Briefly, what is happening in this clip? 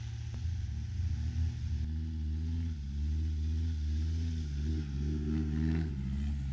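Off-road 4x4 engine revving up and down under load while driving through snow.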